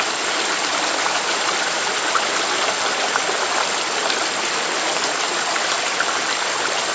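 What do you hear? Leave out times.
Small mountain creek spilling over mossy rocks in a little cascade: a steady, even rush and trickle of running water. A thin, steady high-pitched tone sits above it.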